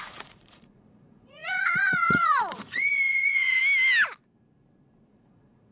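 A short breathy rush, then a high-pitched screaming cry in two parts: the first wavers and falls away, and the second is held for about a second and a half before dropping off suddenly.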